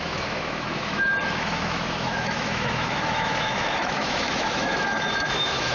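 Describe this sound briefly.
Small narrow-gauge railcar running past.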